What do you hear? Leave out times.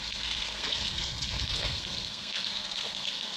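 Rain pattering on the water and the boat, with water splashing and dripping as a crappie is scooped up in a landing net and lifted aboard.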